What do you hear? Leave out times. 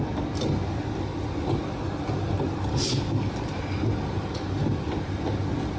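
Steady low background hum, with scattered sharp clicks and light rattles of plastic and metal as hands work at the bulb socket of a removed HID headlight housing.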